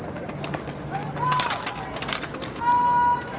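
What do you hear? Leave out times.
Armed drill team at work: sharp clacks and slaps of rifles being handled, with several held, high shouted calls, over a steady murmur of spectators and cadets.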